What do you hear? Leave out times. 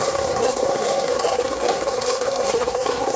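Dhol-tasha ensemble playing: the tasha drums keep up a continuous rapid roll under a steady beat of dhol strikes.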